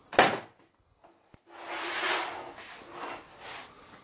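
A sharp knock about half a second in, then a few bursts of scraping and rubbing as things are handled and moved about on a metal workbench.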